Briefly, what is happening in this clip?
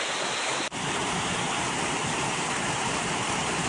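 Shallow jungle stream flowing.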